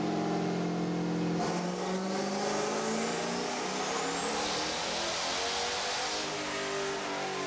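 Turbocharged 6.0-litre LQ4 V8 of a 640-wheel-horsepower Camaro, fitted with a 7875 turbo, making a loud pull on a chassis dyno. A high whine climbs in pitch partway through.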